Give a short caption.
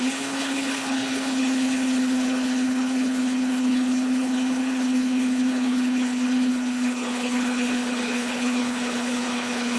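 Countertop blender running on high, blending coconut meat with coconut water.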